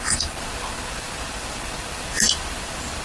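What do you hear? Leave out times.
Computer mouse clicking.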